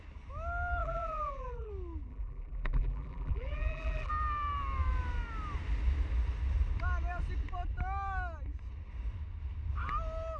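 A person's long wordless yells of excitement, each rising then falling in pitch: two long ones, then a couple of short calls and another long one near the end. Steady wind rumble on the microphone runs underneath.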